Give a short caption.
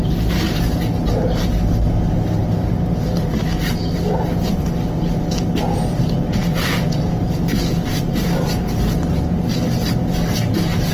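Plastic-gloved hands kneading bread dough on a silicone baking mat: irregular rubbing and scraping as the dough is pushed and turned.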